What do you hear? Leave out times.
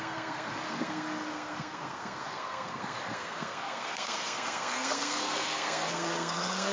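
Motor of a 70-inch 3DHS Slick radio-control aerobatic airplane heard in flight.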